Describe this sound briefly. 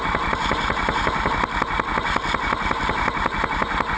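Lawn sprinkler spraying water right at the camera, its jet going in a fast, steady pulsing rhythm.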